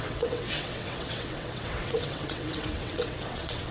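Bread squares shallow-frying in a little oil in a nonstick tawa: a low steady sizzle with irregular crackles and pops of spattering oil.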